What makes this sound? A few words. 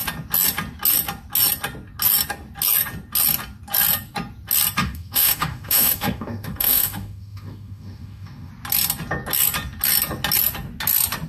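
ratchet wrench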